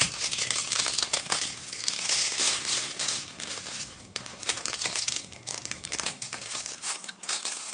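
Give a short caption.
Plastic bags of Lego pieces crinkling and rustling as they are handled, in bouts, with now and then a light click.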